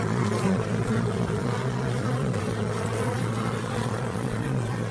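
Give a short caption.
Steady buzzing hum of a wild honeybee colony, many bees flying around the nest entrance in a rock crevice right at the microphone.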